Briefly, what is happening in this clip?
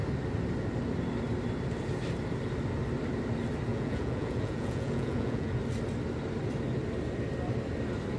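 Diesel engine of a Mercedes-Benz O500U city bus running steadily, heard from inside the bus.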